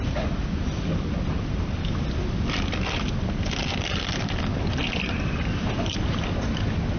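Steady low rumble of wind and surf, with close crackling and rustling handling noises from about three to five and a half seconds in, as fishing line is pulled from a leader spool and worked by hand.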